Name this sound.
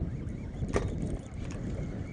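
motorboat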